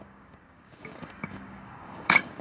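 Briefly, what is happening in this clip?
Axe chopping firewood into kindling on a chopping block: a long run of sharp, irregularly spaced chops and cracks of splitting wood, some much louder than others.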